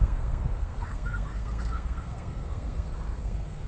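Birds calling in the distance: a run of short, wavering calls starting about a second in and lasting a couple of seconds, over a steady low wind rumble on the microphone.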